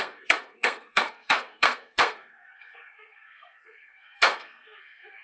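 Ball-peen hammer striking the steel core of a microwave oven transformer to knock the winding free. Eight quick metallic blows come at about three a second, each ringing briefly, then one more about two seconds later.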